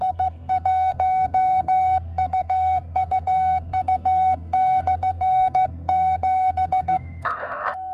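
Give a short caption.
Morse code (CW) from a Yaesu portable HF transceiver, a steady mid-pitched tone keyed on and off in dots and dashes, sent by hand on a Morse key.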